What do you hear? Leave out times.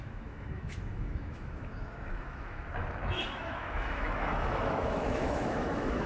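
Street traffic: a car passes.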